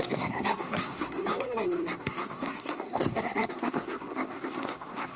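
German Shepherd panting close to the microphone, with scattered sharp clicks and scuffs throughout.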